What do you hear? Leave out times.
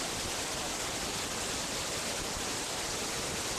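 A loud, steady hiss of recording noise with a faint, muffled voice barely showing through it.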